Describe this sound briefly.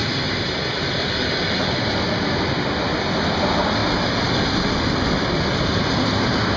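ET2M electric multiple unit approaching and running past along the platform.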